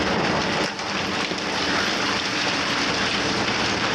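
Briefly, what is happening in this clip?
Liebherr R 950 Demolition excavator working a building down: its 272 hp diesel engine and hydraulics running under load, with continuous clatter and crunching of broken concrete from the demolition tool on its long-reach arm. The sound breaks off abruptly a few times.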